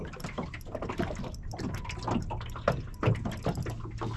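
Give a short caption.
Choppy water slapping against the hull of a small aluminium boat in wind, with irregular knocks and splashes.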